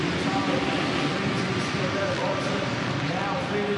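Supercross motorcycle engines revving up and down as riders take the jumps, over steady stadium crowd noise.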